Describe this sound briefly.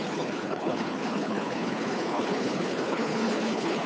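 Steady hum of road traffic from the flyover and streets below, an even wash of noise with no single vehicle standing out.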